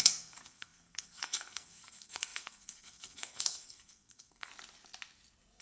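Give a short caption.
A plastic shipping pouch and its paper wrapping being handled and opened.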